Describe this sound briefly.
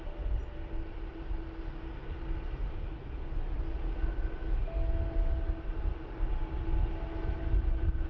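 Jet aircraft idling at an airport: a steady hum over a constant low rumble.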